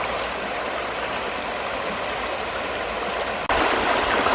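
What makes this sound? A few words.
stream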